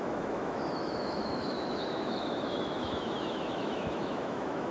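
A bird sings one long, high trill that slides steadily down in pitch, starting about a second in and breaking into separate notes near its end, over a steady rushing noise.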